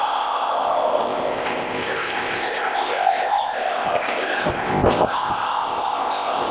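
Wrestling arena crowd cheering and shouting throughout, with a slam about four and a half seconds in as a wrestler is dropped onto the ring in a piledriver.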